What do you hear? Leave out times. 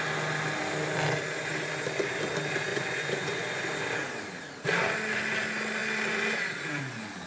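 Stick hand blender running in a tall plastic cup, whipping egg yolks as hot butter is blended in to form a béarnaise emulsion.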